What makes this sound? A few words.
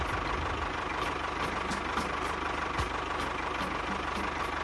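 tractor engine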